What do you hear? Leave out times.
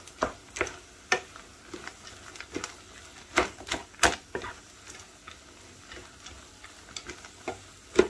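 Wooden spoon stirring an onion, tomato and spice sauté in a nonstick pan, with scattered knocks over a faint sizzle.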